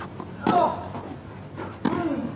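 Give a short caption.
Tennis ball struck by racquets in a rally.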